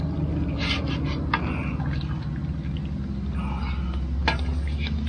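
Boil water draining and trickling back into the pot from a perforated aluminium strainer basket lifted out of it, with a few sharp clinks against the pot. A steady low hum runs underneath.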